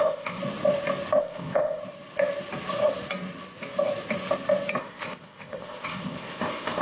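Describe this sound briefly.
Diced red onion frying in melted butter in a granite-coated pot, sizzling steadily while a wooden spatula stirs and scrapes it around the pan in many short strokes.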